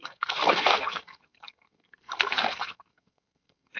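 Water splashing in a pond twice, each splash lasting under a second, with a short quiet gap between them.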